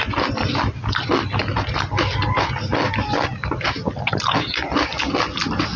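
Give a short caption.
Close-miked eating sounds of a person chewing rice and curry eaten by hand, heard through a lapel microphone: irregular wet mouth clicks, smacks and small crunches throughout.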